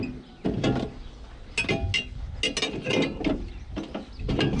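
Hand tool clicking and clinking on the metal front drive shaft joint of a U445 DT 4x4 tractor as it is being uncoupled. It is a run of irregular sharp metallic clicks with short ringing, thickest about two seconds in and again near the end.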